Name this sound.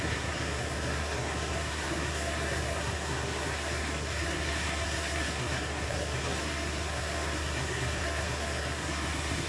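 diesel locomotive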